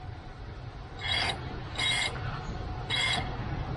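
MEPS SZ2306 brushless quadcopter motor spun briefly at low throttle from the Betaflight motors tab, with a loose, unbolted propeller resting on it, giving three short rasping bursts. This is a motor direction test, and the motor is turning the wrong way.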